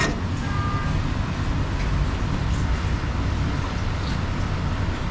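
Steady low rumble of kitchen background noise, with a couple of sharp clicks right at the start.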